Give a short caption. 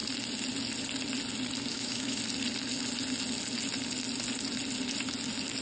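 A countertop oven runs with a steady hum, after a few clicks as its timer dial is turned.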